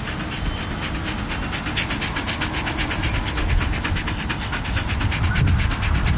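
A dog panting fast and evenly, with short breaths in quick succession, over a low rumble.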